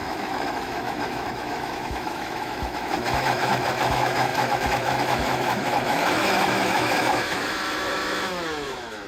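Countertop blender motor running at speed, pureeing melted butter with shallot, garlic and herbs into a compound butter. About seven and a half seconds in it is switched off and winds down, its pitch falling.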